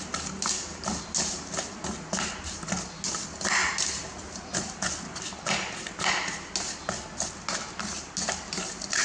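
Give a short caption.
Plastic spoon clacking and scraping against a ceramic bowl as diced raw potato, carrot and beef are stirred and tossed.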